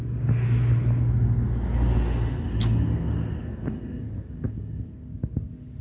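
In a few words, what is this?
rumble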